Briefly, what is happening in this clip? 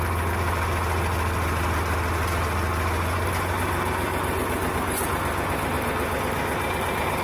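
Farm tractor engine running steadily with a low drone, heard from the driver's seat.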